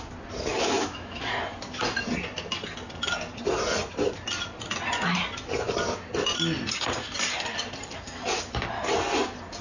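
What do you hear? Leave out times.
Metal spoons clinking and scraping against glass cups as corn soup is eaten, in irregular short clicks, with noodles being slurped from a bowl.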